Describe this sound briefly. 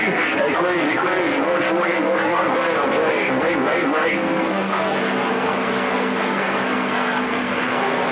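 CB radio receiving a crowded AM channel during skip: a steady wash of band static, several steady heterodyne whistles where carriers overlap, and garbled distant voices. Later on, a whistle glides down in pitch.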